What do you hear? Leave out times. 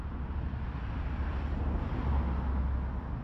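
Road traffic on a busy dual carriageway.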